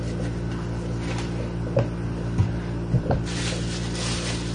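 Light handling noises of model train cars and packing: a few soft clicks and knocks, then a brief rustle near the end, over a steady low hum.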